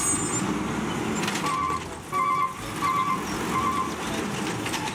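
Natural-gas side-loading garbage truck running at the curb while its automated hydraulic arm grabs and lifts a wheeled cart, a steady low rumble. About one and a half seconds in, four short warning beeps sound at an even pace.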